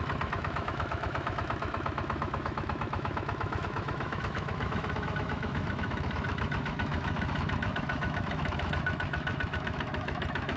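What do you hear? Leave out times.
Single-cylinder diesel engines of Kubota RT-series two-wheel walking tractors (power tillers) running steadily, with a rapid, even chugging.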